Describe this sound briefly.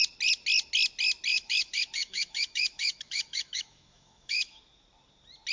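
A pair of black-collared barbets duetting.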